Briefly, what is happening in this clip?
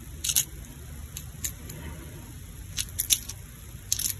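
A dozen or so faint, irregular metallic clicks and scrapes of a steel warded pick being worked in the keyway of a Master Lock 105D warded padlock.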